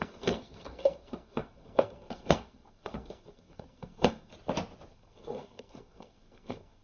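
Handling clatter from an LG tumble dryer's plastic water drawer housing being fitted back onto its metal chassis: irregular clicks and knocks of plastic and metal parts, the loudest a little under 2.5 s in and again about halfway through.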